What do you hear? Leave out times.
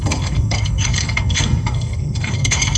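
Irregular light metal clicks and clinks of bolts and spacers being handled and fitted on a pressure washer pump's mounting to the engine.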